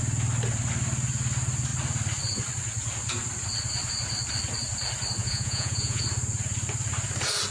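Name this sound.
engine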